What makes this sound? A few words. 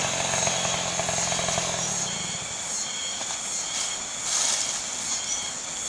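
insects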